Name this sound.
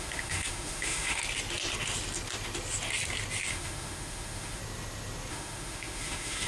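fishing tackle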